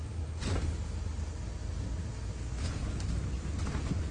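Steady low rumble of a moving bus, heard inside the cabin, with a few light knocks and rattles about a second in and again around three seconds.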